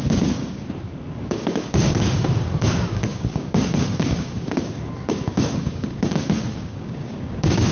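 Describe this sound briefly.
Aerial fireworks bursting: many sharp bangs in quick, irregular succession, overlapping with crackle and the rumble of the barrage.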